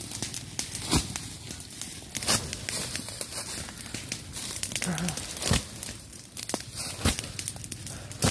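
Dry leaf litter and twigs crackling, broken by about half a dozen loud, sharp snaps at uneven intervals.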